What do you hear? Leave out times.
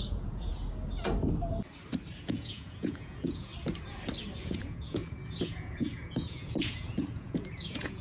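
Birds chirping.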